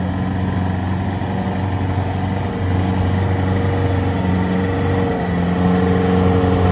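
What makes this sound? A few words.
truck engine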